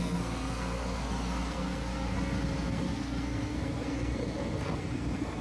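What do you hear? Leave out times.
Bobcat E10Z mini excavator's diesel engine running steadily while the machine works its boom, bucket and tracks.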